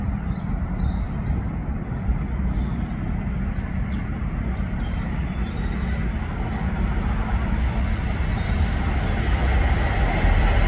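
Distant electric trains (a 281 series Haruka limited express and a 223 series EMU) running along the line: a steady rumble that grows louder near the end as they approach.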